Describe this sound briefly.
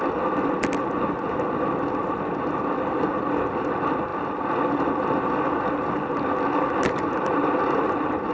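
Steady rush of wind and road noise from riding a road bicycle at speed in a group of cyclists, heard as wind on the bike-mounted camera's microphone.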